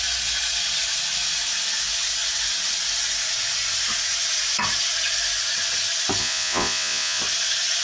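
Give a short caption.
Steady sizzling hiss of pork tenderloin pieces simmering in broth in a stainless-steel pot, broken by a few sharp clicks and knocks of kitchen utensils.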